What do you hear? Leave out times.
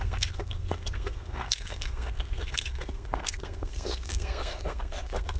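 Close-miked eating: chewing and biting with many small crunchy, wet clicks, and a piece of fried meat being torn apart by gloved hands, over a steady low hum.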